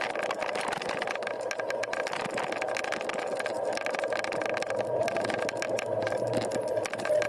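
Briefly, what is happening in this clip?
Dualtron Eagle Pro electric scooter riding at a steady speed: its hub motors whining steadily under wind noise, with a constant run of small clicks and rattles from the deck and road.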